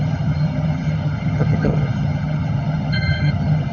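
Steady low rumble of outdoor background noise, with a brief high-pitched tone a little after two and a half seconds in.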